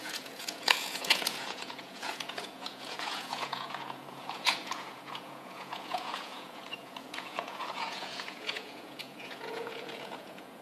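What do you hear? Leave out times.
Cardboard packaging being handled and pulled open.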